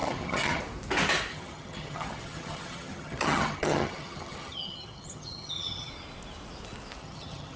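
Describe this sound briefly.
Footsteps walking away.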